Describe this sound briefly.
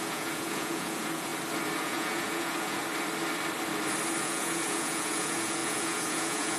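Benchtop metal lathe running steadily with a motor hum, turning a pen blank while the cutting tool peels off long stringy chips.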